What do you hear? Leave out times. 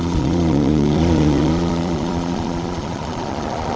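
Motor vehicle engines running, with engine noise swelling and fading as vehicles pass.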